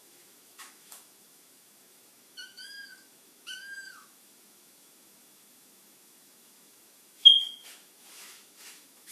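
Kitten meowing twice, two short high calls about a second apart, with light taps and scuffles on a tile floor. About seven seconds in comes a brief, sharp high squeak, the loudest sound here.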